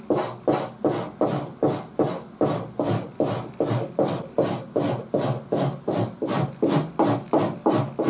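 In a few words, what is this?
surform rasp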